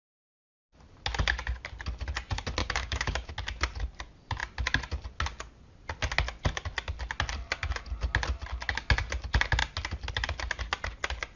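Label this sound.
keyboard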